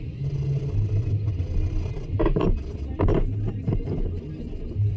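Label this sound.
hand sanding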